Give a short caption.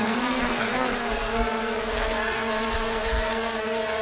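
DJI Spark quadcopter's propellers and motors humming steadily with several tones at once.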